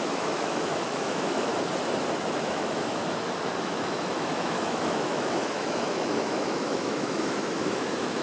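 Whitewater pouring over a rocky waterfall and rapids: a loud, steady rush of water.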